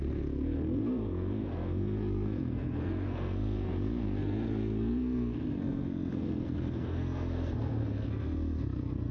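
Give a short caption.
Dirt bike engine running while being ridden, its pitch rising and falling again and again with the throttle.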